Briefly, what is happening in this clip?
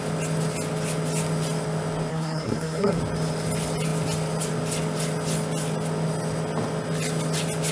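Steady electrical hum.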